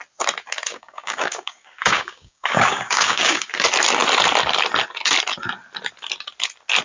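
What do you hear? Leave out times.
Thin clear plastic bag crinkling as hands rummage in it for small pieces.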